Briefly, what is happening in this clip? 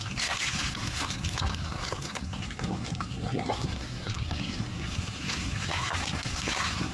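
Irregular splashing and sloshing of shallow muddy water as hands grope through it and through water plants.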